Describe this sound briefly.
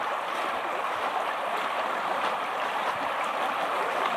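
Shallow stream running over stones, a steady rush of water.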